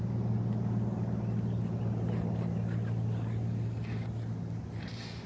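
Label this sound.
motor hum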